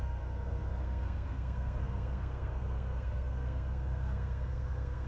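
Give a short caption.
Semi truck driving at steady speed: a constant low engine and road rumble with a few steady humming tones over it.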